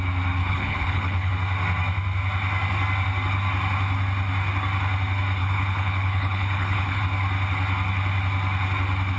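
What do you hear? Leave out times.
Sandrail's engine running steadily as it drives along the road at an even speed.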